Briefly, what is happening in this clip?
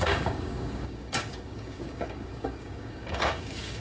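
A few sharp snaps of leafy vegetable stems being broken off by hand.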